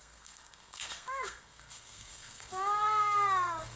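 A cat meowing twice: a short meow just after a sharp click about a second in, then a longer meow that rises and falls near the end.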